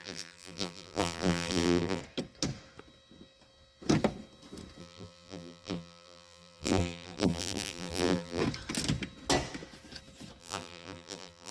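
Scattered clicks, knocks and rustles of plastic car interior trim and its retaining clips being handled and pressed into place, with a sharper knock about six and a half seconds in.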